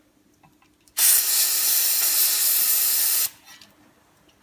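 Aerosol spray can sprayed at a brake caliper's bleeder nipple: one steady hiss of about two seconds that starts and stops sharply. A short knock follows near the end.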